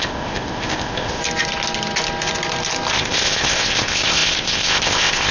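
A trading-card pack wrapper being torn open and crinkled by hand. A dense run of crackles starts about a second in and eases off near the end.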